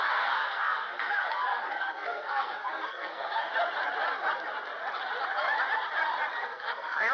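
Studio audience laughing at a joke on an old radio broadcast recording. The laughter starts all at once, is loudest at first, and carries on for several seconds until the dialogue resumes.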